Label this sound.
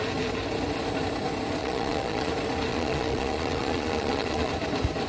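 golf cart differential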